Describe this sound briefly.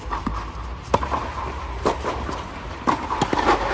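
Tennis rally on a clay court.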